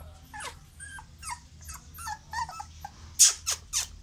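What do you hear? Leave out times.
American Pit Bull Terrier puppies whining and whimpering in a wire crate, many short squeaky cries that rise and fall in pitch.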